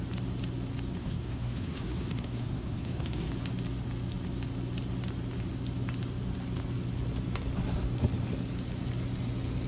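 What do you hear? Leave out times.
Pizza rolls on a hot baking sheet sizzling faintly, with scattered small crackles and pops from the filling leaking out of their seams. A steady low hum runs underneath.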